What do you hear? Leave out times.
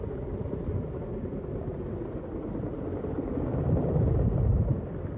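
Helicopter flying away in the distance: a steady rotor and turbine drone that grows duller as its higher sounds fade.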